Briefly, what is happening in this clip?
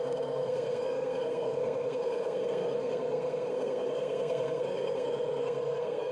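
Large-scale radio-controlled Caterpillar hydraulic excavator running as it crawls on its tracks onto a lowboy trailer: a loud, steady mechanical whine that holds one pitch throughout.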